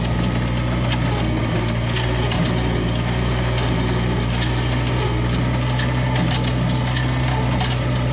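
1959 Farmall 560 tractor engine running steadily as it drives a New Holland Super 66 small square baler through the PTO shaft. The baler's pickup and plunger clatter with many irregular knocks as it takes in and packs hay.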